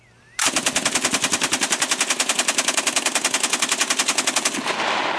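Soviet DP-28 light machine gun in 7.62×54R firing full auto from the shoulder: one long burst of about four seconds, roughly ten shots a second, starting a little under half a second in. After the burst stops the sound trails off.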